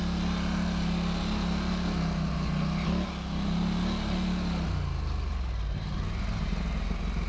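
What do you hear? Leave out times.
Polaris Scrambler ATV engine running under load while riding off-road, its note rising and falling several times as the throttle is opened and backed off.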